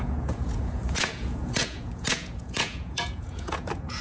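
Work Tuff Gear Nomad fixed-blade field knife chopping into a small branch resting on a wooden log round: about five sharp chops, roughly two a second, starting about a second in, the last one lighter.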